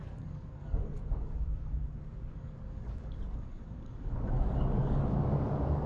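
Water lapping against a fishing kayak's hull, with wind on the microphone. A single knock about half a second in, and a louder rushing sound with a low hum over the last two seconds as the kayak moves along the piling.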